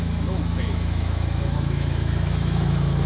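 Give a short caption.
An engine running steadily at a constant speed, growing gradually louder.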